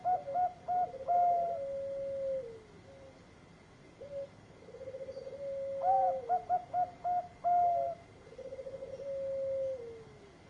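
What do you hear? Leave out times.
Zebra dove (perkutut Bangkok) cooing: four songs, each a quick run of staccato notes ending on a longer note, with lower drawn-out coos between the songs.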